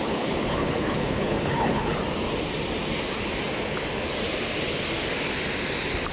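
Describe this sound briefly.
Waterfall pouring steadily, a dense rushing of falling water.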